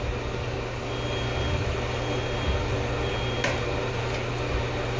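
Steady low kitchen hum, with a single sharp click of metal tongs against the foil baking pan about three and a half seconds in.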